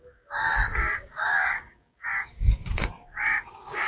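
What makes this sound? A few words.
crow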